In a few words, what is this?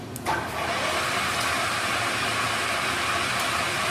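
metal lathe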